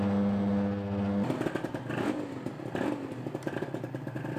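Honda NSR250R's two-stroke V-twin engine running at a steady speed, then turning to an uneven, choppier running note about one and a half seconds in.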